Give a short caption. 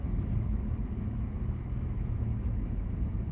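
Steady engine and tyre rumble heard from inside a moving car's cabin at freeway speed.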